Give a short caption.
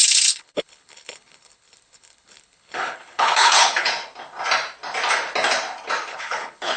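Hand ratchet wrench working a bolt on the car's front bar mounting.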